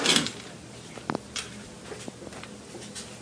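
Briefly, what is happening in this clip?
Household handling sounds.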